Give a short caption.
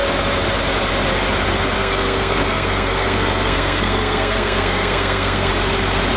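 Airbus Beluga XL's two Rolls-Royce Trent 700 turbofans running at low taxi power as the aircraft taxis, a steady jet whine over a rumble.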